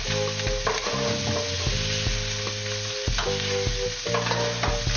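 Diced pork jowl sizzling and spitting in hot fat in a stainless-steel pan, with a metal spoon scraping and stirring through it.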